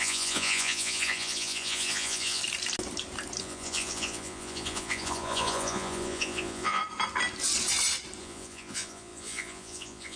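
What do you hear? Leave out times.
Battered cauliflower pieces frying in oil in a stainless steel pan: a steady soft sizzle with scattered crackles.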